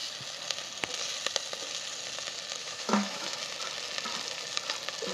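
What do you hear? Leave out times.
Ground onion-and-spice paste with coconut frying in oil, sizzling steadily while a wooden spatula stirs and scrapes it around the pot. A few sharp clicks sound through it.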